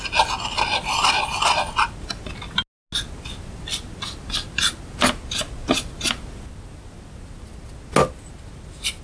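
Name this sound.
eyeshadow scraping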